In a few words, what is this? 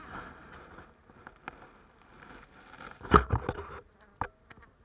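honey bee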